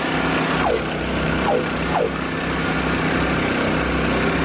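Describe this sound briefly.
The small engine of rail-destressing track-maintenance equipment running steadily.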